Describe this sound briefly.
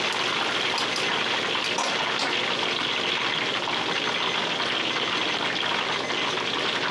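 Menbosha (shrimp toast) deep-frying in hot oil: a steady sizzle.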